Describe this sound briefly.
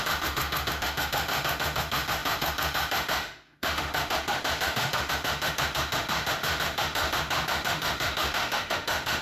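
Fluorescent light fixture on a magnetic ballast.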